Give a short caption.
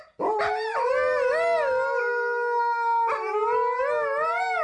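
Two Alaskan malamutes howling together, their long wavering howls overlapping at different pitches and not quite in tune.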